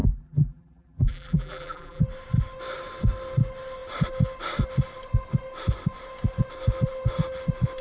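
A heartbeat thumping in lub-dub pairs that come faster and faster, like a racing heart in a panic attack. A steady high tone sets in under it about a second in.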